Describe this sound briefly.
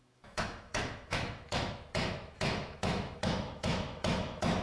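Claw hammer striking wooden shims and a door jamb: a few single knocks.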